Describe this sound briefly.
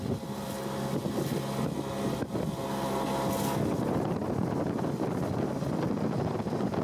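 Small motorboat's engine running as the boat moves along the river, with wind buffeting the microphone.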